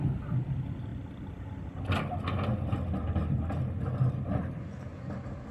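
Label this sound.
excavator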